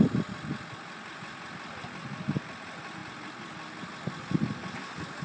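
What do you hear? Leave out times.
A Ford E350 van's engine idling while it powers the Altec bucket boom.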